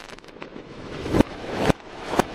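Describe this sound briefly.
Fireworks going off.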